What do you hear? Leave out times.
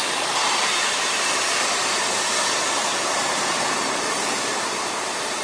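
BNSF freight cars rolling past on a curve: a steady rumble and rattle of steel wheels on rail.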